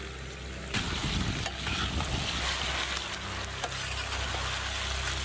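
Chicken sizzling in hot oil in a large wok while a metal slotted spatula stirs it, scraping and clinking against the pan. The sizzling gets louder about half a second in.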